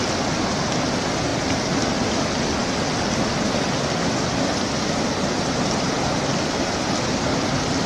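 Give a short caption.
Rushing water of a shallow, rocky mountain river: a steady, even rush of water flowing over boulders.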